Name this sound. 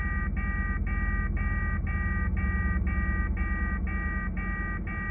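crossing bell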